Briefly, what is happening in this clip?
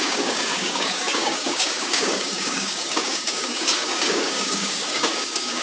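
Automatic steel paint pail production line running: a steady machine hiss with frequent clicks and clanks from the pails and the pressing heads.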